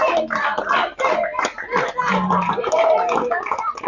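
A group of people clapping their hands, with several voices over the claps.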